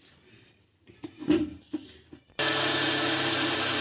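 A few knocks and clicks, one sharp, then an electric kitchen mixer-grinder switches on about two and a half seconds in and runs steadily at full speed, blending cake batter in its jar.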